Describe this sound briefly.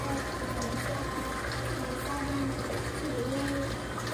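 Electric hand mixer running steadily with its beaters in a plastic mixing bowl.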